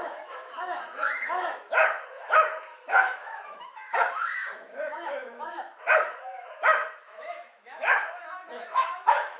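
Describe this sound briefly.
Several dogs barking and yelping in rapid, continuous succession while attacking a snake.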